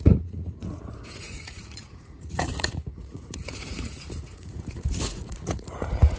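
Thin dry twigs rustling, crunching and snapping as they are piled by hand onto a small campfire, with several sharp snaps among the rustling.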